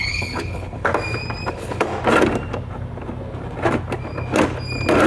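Metal spoiler blade and its linkage in a large-scale RC glider wing being worked up and down by hand: a series of irregular clicks and clacks, with a few short high squeaks.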